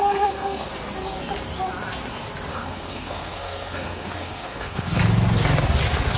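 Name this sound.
insect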